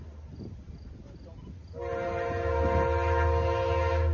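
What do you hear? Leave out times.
Amtrak P32AC-DM diesel locomotive sounding its chime horn in what fits the long-long-short-long grade-crossing signal.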